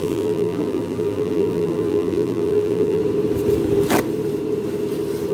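Steady machine hum, with one sharp click about three-quarters of the way through.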